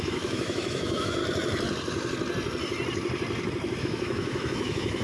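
Engine of a road-construction mixing machine running at a steady speed, with a fast, even firing beat.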